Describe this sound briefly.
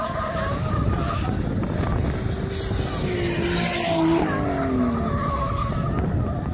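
Drift cars sliding sideways through a corner.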